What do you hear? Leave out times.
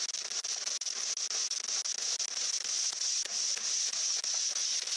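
Steam hissing from the open cylinder drain cocks of LMS Princess Coronation Class Pacific 46233 Duchess of Sutherland as the locomotive moves.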